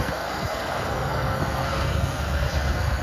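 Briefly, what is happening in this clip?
Scania V8 diesel tractor unit pulling away slowly.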